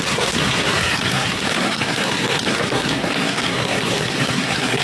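Heavy rain beating on a sailing yacht's windows and deck in a storm, a dense hiss full of small drop ticks, with a faint low steady hum underneath.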